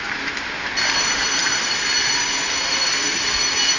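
Beijing subway train noise in the station: a steady high-pitched ringing whine of several tones starts suddenly about a second in and holds until near the end, over a steady station rumble.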